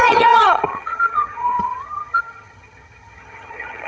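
A man whistling a short wavering tune for about a second and a half, with a single light knock partway through. Just before the whistling, a falling vocal cry is heard.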